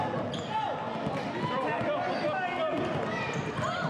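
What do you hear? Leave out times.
Basketball game in a gym: a ball dribbling on a hardwood floor amid continuous shouting from players and spectators.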